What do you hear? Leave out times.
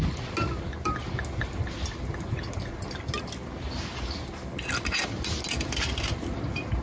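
Red wine poured from a glass bottle into a stainless steel cup, a faint liquid trickle.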